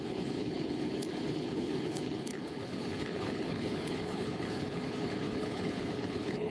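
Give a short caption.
Airbus A320-family airliner cabin noise during descent: a steady rumble of engines and rushing air with a constant hum.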